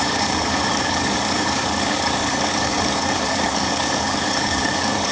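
Electric vehicle's motor and drive spinning at a steady speed of about 1,750 rpm: a steady mechanical whir with several steady whining tones.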